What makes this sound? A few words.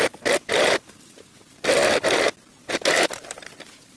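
sewing machine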